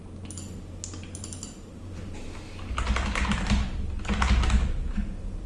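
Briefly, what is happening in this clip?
Typing on a computer keyboard in three quick runs of keystrokes.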